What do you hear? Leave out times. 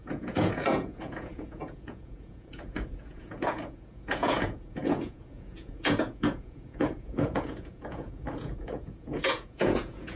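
Irregular sharp clicks and clacks of plastic and metal as the windscreen on a BMW R1200GS Adventure is worked down by hand to its lowest setting.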